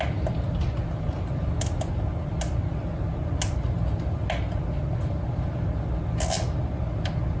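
A few sharp clicks at uneven intervals from the voltage control knob of a bench DC power supply being turned to lower the output voltage, over a steady low hum.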